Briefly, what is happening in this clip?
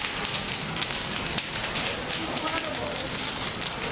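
Wooden houses fully ablaze, the fire burning loudly with dense, continuous crackling and popping.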